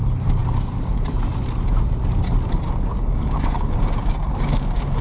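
Truck driving on a rough dirt road, heard from inside the cab: a steady low engine and road rumble with many small clicks and rattles.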